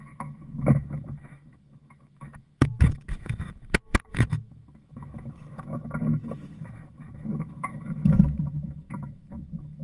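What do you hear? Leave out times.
Water sloshing and slapping against the hull of a Laser II sailing dinghy, rising and falling unevenly.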